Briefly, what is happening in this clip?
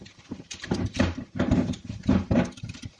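Irregular small clicks, taps and scrapes from a hand screwdriver and small metal and plastic parts as the ignition coil and ignition module are fitted and screwed into a Honda distributor housing.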